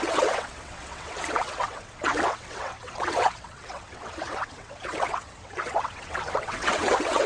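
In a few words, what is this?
water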